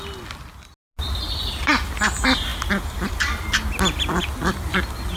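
Geese and their goslings calling: a quick run of short calls, several a second, starting after an abrupt cut-out about half a second in. Faint small-bird whistles come before the cut.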